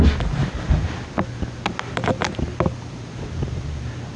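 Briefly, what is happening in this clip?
Handling noise: scattered sharp clicks and knocks with rustling, as toys and the camera are moved about.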